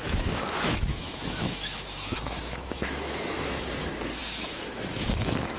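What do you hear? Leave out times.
Repeated rubbing and scraping noises, with a low wind rumble on the microphone in places.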